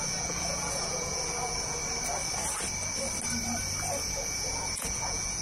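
Night insects chirring steadily in a continuous high trill. A few sharp light clicks from handling wood and a knife come over it, the loudest about five seconds in.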